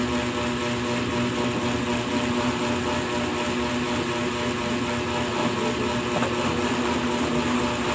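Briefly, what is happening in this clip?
Steady mechanical hum of a running motor, with several steady tones held throughout.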